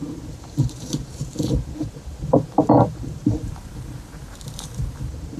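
Gloved hands handling a rack of raw pork ribs on a wooden cutting board while working the membrane off the back: soft, irregular handling and squelching noises, with a short cluster of louder knocks against the board about two and a half seconds in.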